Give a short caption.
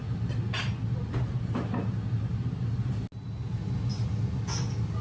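Night street ambience.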